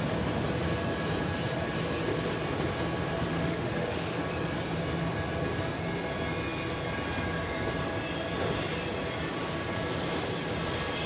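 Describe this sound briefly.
A long string of auto-rack freight cars rolling past at steady speed: a constant rumble and rattle of wheels on rail, with thin steady squealing tones from the wheels over it.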